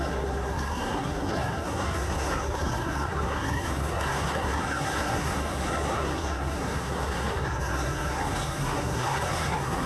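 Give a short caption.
Diesel engines of crawler excavators working at a dig site, a continuous low drone as the machines dig soil and load dump trucks.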